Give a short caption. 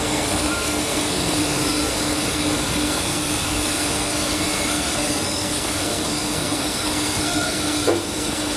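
Horizontal foam splitting machine running steadily while it splits PE foam sheet: a constant hum over dense machine noise.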